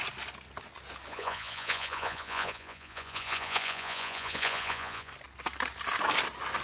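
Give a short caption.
Shallow water sloshing and trickling as it is stirred by hand.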